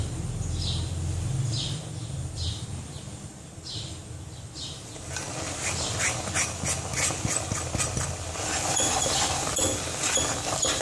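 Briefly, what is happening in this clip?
A spatula stirring a thick mango halwa mixture in a non-stick pan, scraping and knocking on the pan in irregular sharp clicks and taps.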